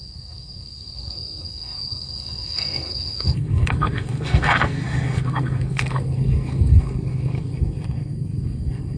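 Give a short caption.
An insect trills steadily at a high pitch.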